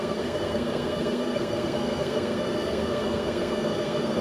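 HP ProLiant DL380 G4 server's cooling fans running steadily with the lid off: an even rush of air with several constant whining tones in it.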